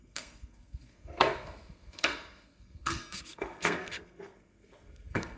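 Hard plastic knocks and scrapes as the screw-on lid of a plastic pet food container is handled and fitted onto it: a string of sharp, uneven clacks, the loudest about a second in, with more in the last second.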